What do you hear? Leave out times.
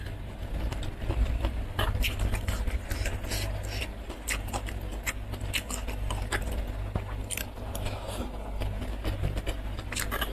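Close-miked eating: a metal fork clicking and scraping against a stone mortar and wet chewing of sauce-soaked fried tofu and chilies, over a low steady hum.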